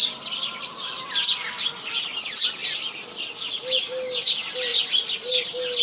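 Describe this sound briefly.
Many small birds chirping and twittering.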